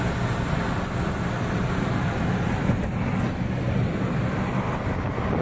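Steady road and wind noise inside a moving car's cabin at highway speed, with the low hum of the engine and tyres underneath.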